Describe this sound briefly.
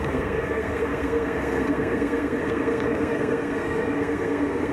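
SEMT Pielstick diesel engine of a State Railway of Thailand locomotive running steadily as it pulls the train, a steady drone with a couple of held tones. It is heard through an open coach window, mixed with the rolling noise of the moving train.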